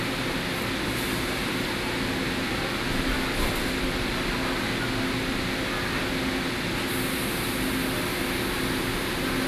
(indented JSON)
{
  "title": "Xizhi Station, New Taipei City, Taiwan - Railway platforms",
  "date": "2012-11-04 07:51:00",
  "latitude": "25.07",
  "longitude": "121.66",
  "altitude": "15",
  "timezone": "Asia/Taipei"
}